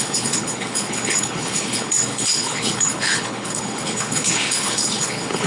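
Two puppies play-wrestling on carpet: soft, scattered scuffling and small dog noises, a short sound about once a second.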